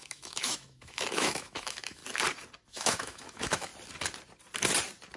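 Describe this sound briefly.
White paper wrapping being torn and crumpled by hand off a roll of paper shooting targets.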